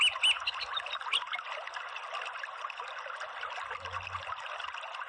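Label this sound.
thrush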